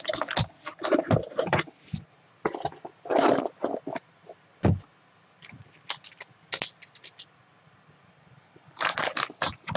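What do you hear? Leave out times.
Product packaging being opened and handled by hand: plastic wrap crinkling.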